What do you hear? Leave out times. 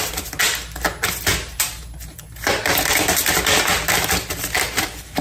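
A deck of tarot cards being shuffled by hand: rapid clicking of the cards in several bursts with short pauses between.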